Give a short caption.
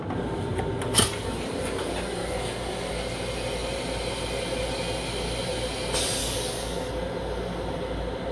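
Steady rumble and hum of an MTA Long Island Rail Road M7 railcar, heard from inside its enclosed restroom.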